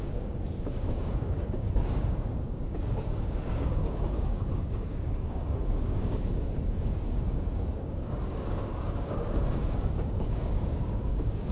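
Empty covered hopper cars of a freight train rolling past, a steady rumble and rattle with the wheels clicking over rail joints.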